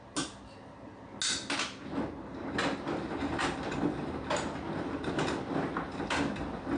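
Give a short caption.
Beko WTK104121W washing machine drum turning a load during its Anti Allergy cycle.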